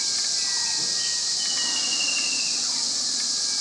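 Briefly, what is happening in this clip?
Steady high-pitched insect chorus, with birds whistling over it a few times.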